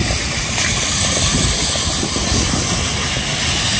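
Wind rumbling unevenly on a handheld microphone over a steady hiss of outdoor background noise.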